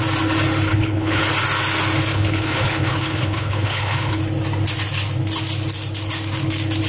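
Crispy shoestring potato sticks crackling and rustling as they are poured from a plastic bag into a hot frying pan of onions and shredded salt cod. A steady low hum runs underneath.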